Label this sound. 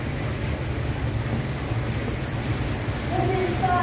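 running water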